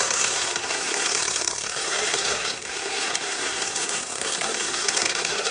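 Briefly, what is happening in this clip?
HP 7470A pen plotter drawing without pause: its stepper motors buzz and whine as the pen carriage sweeps side to side and the grit wheels shuttle the paper back and forth, with short ticks scattered through it.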